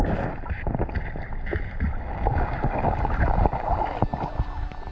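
Muffled water sloshing and churning with many dull knocks, heard through a submerged camera housing as a released white sturgeon swims off past it.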